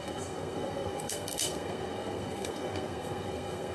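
Jonah crab claw shell cracking in three sharp cracks, one at the start and two close together about one and a half seconds in, over a faint steady hum.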